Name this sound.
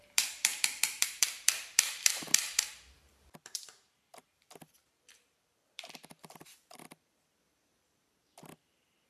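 laser engraver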